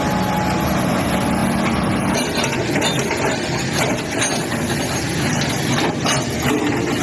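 Heavy diesel engine of a tracked excavator running steadily, with the engine note changing about two seconds in.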